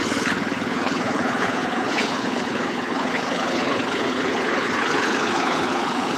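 A motor vehicle's engine running steadily: a low, rapidly pulsing hum under a constant hiss.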